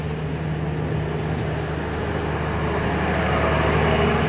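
Passenger coaches of a diesel express train rolling past on the rails, a steady rumble and hum that swells as the last coach goes by about four seconds in, then begins to fade.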